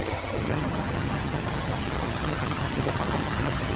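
Strong wind buffeting the microphone in a steady low rumble, over the wash of breaking ocean surf.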